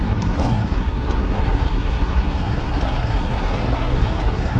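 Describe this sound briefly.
Wind buffeting a bike-mounted camera's microphone while riding, with bicycle tyres rolling on asphalt: a steady, loud low rumble.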